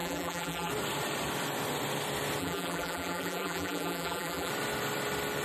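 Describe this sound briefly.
Steady hum of a 1969 OM TMD 25/35 vertical lathe's electric motors running.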